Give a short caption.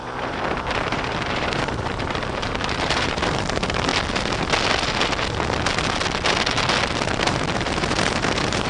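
SYM scooter's engine revving up as it pulls away.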